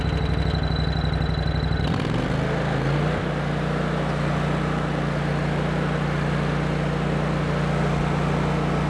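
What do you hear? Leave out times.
Toro stand-on mower engine running with the MultiForce leaf bagger fitted, just after starting.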